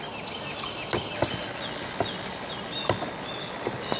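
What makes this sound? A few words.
birds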